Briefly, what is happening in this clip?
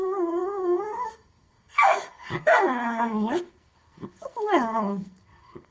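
Cocker spaniel giving a long run of drawn-out, wavering moans and grumbles, broken by a few short sharp barks. It is the dog's demand to be taken out for a walk.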